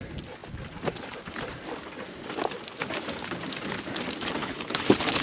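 A mob of sheep shuffling and trotting into a shed: an irregular scatter of hoof and foot clatter on dirt over a steady rustling background, cutting in suddenly a moment in.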